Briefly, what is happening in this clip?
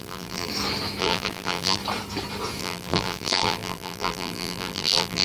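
Rottweilers panting hard while playing with a cat wand toy.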